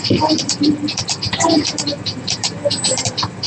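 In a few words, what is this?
computer keyboard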